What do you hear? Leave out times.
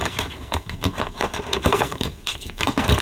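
Masking tape being torn into strips.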